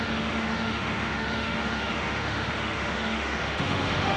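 Wheel loader's diesel engine running steadily; about three and a half seconds in its note changes and it grows a little louder.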